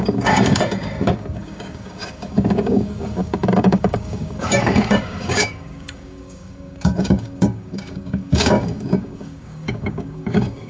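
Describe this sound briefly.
Irregular metallic clicks, knocks and clinks of a motorcycle top case's lock mechanism parts and hand tools being handled and fitted, with a few louder clusters of rattling.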